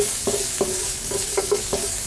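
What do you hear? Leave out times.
Garlic and ginger sautéing in a little hot oil in a stainless steel wok, stirred with a wooden spatula.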